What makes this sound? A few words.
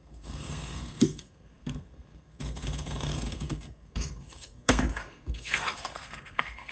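cardboard scoring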